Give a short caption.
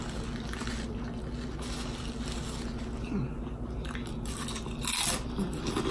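Close-miked crunching and chewing of potato chips.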